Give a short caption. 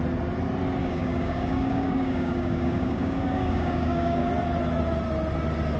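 Loaded heavy truck's diesel engine working on a rough dirt track.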